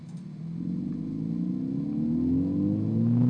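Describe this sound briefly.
Playback of a recorded Ford 1.6-litre EcoBoost turbocharged four-cylinder accelerating through the rev range. The engine note rises steadily in pitch and loudness.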